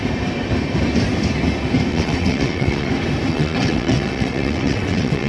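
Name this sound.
passenger train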